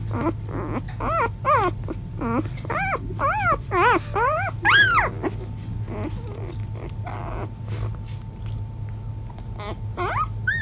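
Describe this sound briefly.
Five-day-old Labrador retriever puppies squeaking and whimpering.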